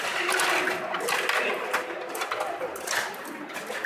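Stiga table hockey being played: rapid, irregular clicking and clattering of the metal control rods and plastic player figures, with a few louder knocks.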